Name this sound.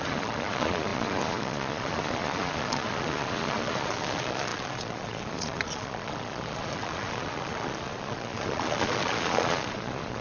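engine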